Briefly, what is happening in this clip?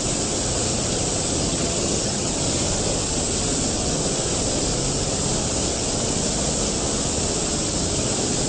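Steady, loud static-like hiss of noise with a bright high edge, unchanging throughout.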